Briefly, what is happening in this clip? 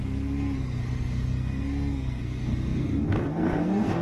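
Drift car's engine heard from inside its stripped, caged cabin, revving up and down over and over as the car slides, with tyre squeal and rushing noise.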